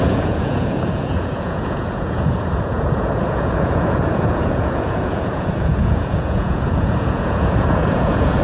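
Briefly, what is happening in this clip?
Ocean surf breaking on the beach, mixed with wind buffeting the microphone.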